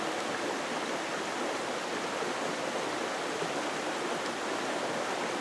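Steady rushing of river water flowing past, an even noise that holds constant throughout.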